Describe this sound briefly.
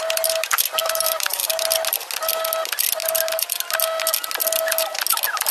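Ratchet wrench clicking as it turns the threaded rod of a bush puller, drawing the engine mounting (foundation) bush out of a Honda Activa scooter engine.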